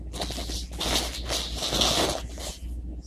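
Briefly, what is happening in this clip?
Clear plastic bag crinkling in the hands as a hard minnow lure with treble hooks is handled inside it, in a few short rustles.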